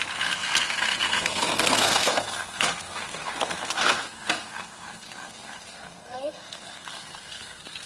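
Battery-powered TrackMaster Thomas toy engine running on plastic track, its motor and wheels clattering, with several sharp clicks and knocks in the first half before it goes quieter.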